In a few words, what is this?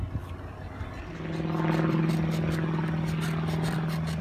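aircraft engine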